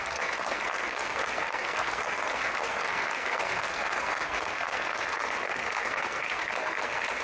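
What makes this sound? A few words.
audience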